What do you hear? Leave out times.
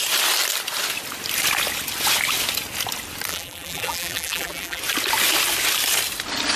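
Hands sloshing and splashing in a shallow, muddy water hole, groping through the mud for fish: irregular wet splashes and squelches, with a few sharp clicks.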